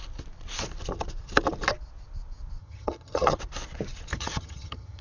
Sound effects > Vehicles
Ford 115 T350 - Oil tank open n close
115, 2003, 2003-model, 2025, A2WS, August, Ford, Ford-Transit, France, FR-AV2, Mono, Old, Single-mic-mono, SM57, T350, Tascam, Van, Vehicle